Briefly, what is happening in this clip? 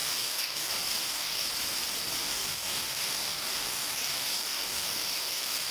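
Heavy rain pouring down onto a street, an even, steady hiss of a dense downpour.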